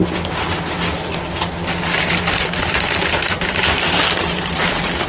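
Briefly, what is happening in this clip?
Newspaper crinkling and rustling as a wrapped figurine is handled and unwrapped.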